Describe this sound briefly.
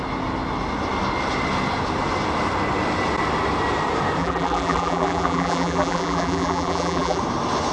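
Airbus A320 airliner's jet engines on final approach, a whine that glides down in pitch as the jet passes, over a dense rush of engine noise.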